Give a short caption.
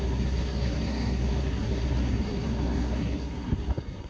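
Ebbtide 2600 SL bow rider's sterndrive engine running steadily at cruising speed under way.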